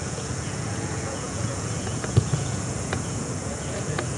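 Steady high-pitched drone of insects in the trees around an open field, with a few short knocks, the loudest a little past halfway.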